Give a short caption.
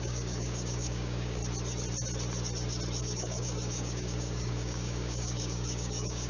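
Rubber eraser rubbing back and forth on paper, erasing pencil lines.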